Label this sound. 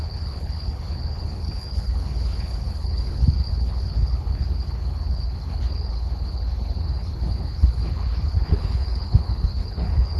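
cricket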